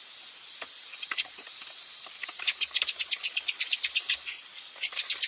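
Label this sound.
hand plane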